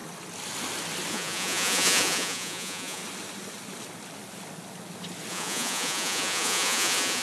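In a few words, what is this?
waves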